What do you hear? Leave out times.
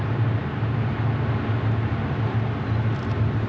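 Several diesel locomotives pulling the Chepe passenger train, their engines running under power in a steady, deep drone as the train approaches.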